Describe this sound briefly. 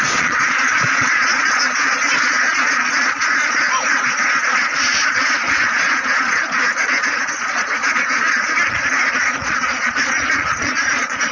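A large flock of domestic ducks quacking all together, a dense, steady chatter of many birds at once.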